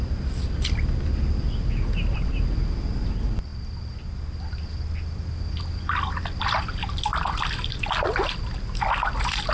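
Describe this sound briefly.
Shallow muddy water sloshing and trickling as hands grope through it along the bottom.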